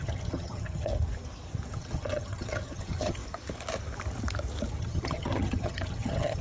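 A Cane Corso chewing and gnawing on a raw meaty bone, with irregular clicks and snaps of teeth on bone.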